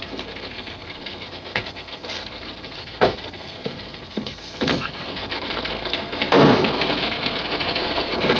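Newsroom background: a steady clatter of typewriters and a teletype that grows gradually louder, broken by a few sharp knocks, the loudest about two-thirds of the way in.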